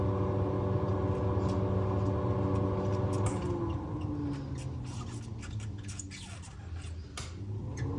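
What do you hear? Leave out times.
Electric ventilation fan of a kitten incubator box humming steadily.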